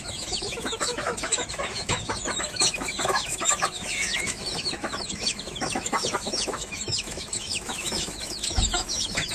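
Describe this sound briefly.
A brooder full of young chicks peeping: a dense, continuous chorus of short, high, downward-sliding chirps from many birds at once.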